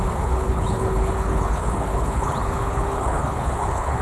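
Rural outdoor ambience: a steady high insect hum, such as crickets in the grass, with a few short rising chirps and a low rumble underneath.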